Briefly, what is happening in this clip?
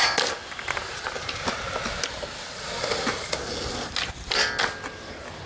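Skateboard rolling on concrete, with repeated sharp clacks and knocks as the board is popped and lands.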